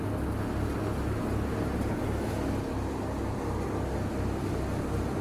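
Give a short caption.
Mobile rice mill running steadily, its engine giving a rapid low throb under a constant hum and a rushing noise from the milling.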